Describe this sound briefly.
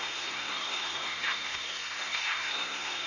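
EDON ED8-30L 1400 W wet/dry vacuum cleaner running, a steady rush of air with a high motor whine.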